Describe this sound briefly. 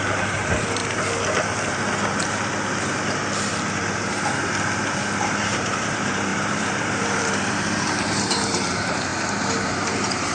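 New Holland M135 tractor's diesel engine running steadily under heavy load at about 1900 rpm while dragging a single-furrow deep plough 60–70 cm through the ground at walking pace.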